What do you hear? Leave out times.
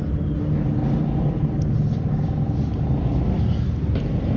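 Honda Falcon 400's single-cylinder four-stroke engine running steadily under way.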